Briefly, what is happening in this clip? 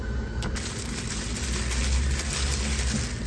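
Disposable plastic gloves crinkling and rustling as hands tear boiled chicken tenderloin into shreds.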